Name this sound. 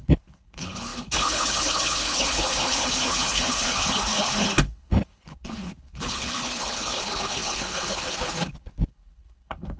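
impact driver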